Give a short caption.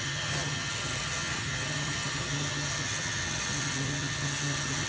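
Electric hair clippers running steadily with an even buzz while cutting short hair along the side and back of the head.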